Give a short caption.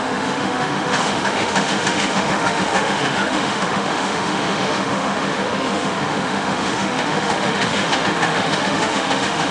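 Diesel locomotive 103 running light engine at slow speed: a steady engine drone.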